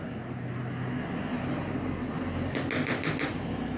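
A wooden spoon stirring a thick, pasty cocoa and pomegranate mixture in a glass bowl, a soft scraping, with a quick run of about five sharp knocks of the spoon against the bowl about three seconds in.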